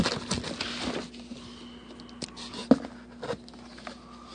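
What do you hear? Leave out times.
Cardboard shipping case being pulled open by hand.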